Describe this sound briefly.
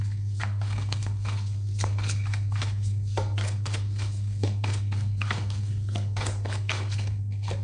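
Tarot-style cards being shuffled and handled: a long run of crisp, rapid clicks and rustles of card stock, over a steady low hum.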